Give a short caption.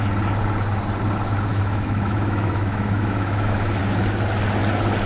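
Boat's outboard motor idling, a steady low drone.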